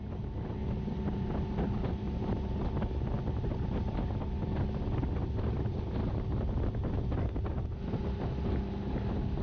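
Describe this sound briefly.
Small fishing boat's outboard motor running steadily at speed, a constant hum under heavy wind buffeting on the microphone.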